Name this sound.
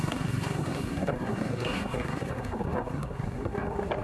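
wind noise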